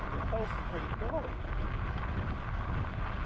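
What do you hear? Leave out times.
Wind rushing over the microphone of a moving e-bike, a steady low rumble mixed with tyre noise on a dirt and gravel trail.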